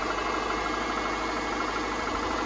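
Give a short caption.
Subaru EJ25 2.5-litre flat-four engine idling just after a cold start.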